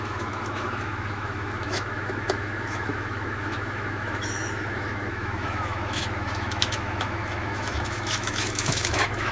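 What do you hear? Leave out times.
Three-week-old kittens scrabbling and tussling on a blanket in a cardboard box.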